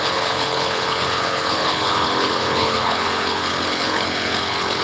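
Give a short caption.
Small engine of a backpack power sprayer running steadily, with voices in the background.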